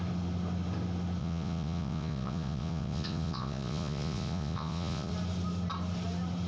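A steel ladle stirring and scraping in a wok of sizzling chilli chicken sauce, with several sharp knocks of the ladle against the wok. Under it runs the steady low roar of a high-flame wok burner.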